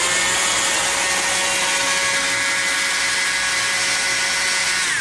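Stihl two-stroke chainsaw revved to full throttle and held there for about five seconds while cutting a feather groove into the wood. Its high whine climbs as it revs up at the start and drops away as the throttle is released near the end.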